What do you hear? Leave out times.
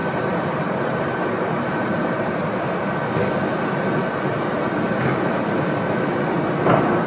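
Steady machine-shop hum and hiss from running CNC machinery and ventilation, with a thin high whine held at one pitch throughout.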